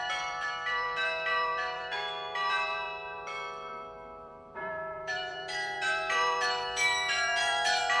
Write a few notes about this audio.
Église St-Christophe - Tourcoing, Carillon, Maitre carillonneur : Mr Michel Goddefroy